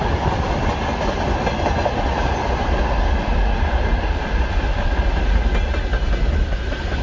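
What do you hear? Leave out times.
Freight wagons rolling past at speed, wheels clattering over rail joints.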